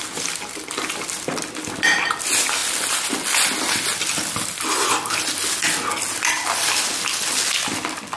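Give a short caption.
Close-up mouth sounds of a person eating braised lamb: wet chewing, sucking meat off the bone and lip-smacking, with scattered small clicks.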